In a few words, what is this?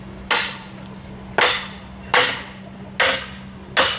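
machete chopping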